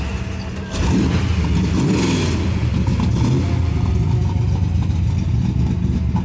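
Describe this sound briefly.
Engines of several vintage hot rods and classic cars rumbling at low speed as they roll by one after another.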